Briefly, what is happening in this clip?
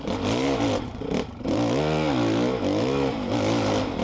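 Dirt bike engine heard from the rider's helmet camera, revving hard and easing off again and again as the bike is ridden over rough, muddy ground. Short knocks and clatter sound throughout as the bike hits bumps and ruts.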